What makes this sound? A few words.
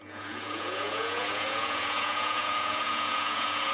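milling machine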